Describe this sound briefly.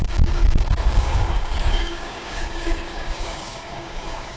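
Freightliner Class 66 diesel locomotive passing with a train of empty container flat wagons, the wagon wheels rumbling and squealing over the rails.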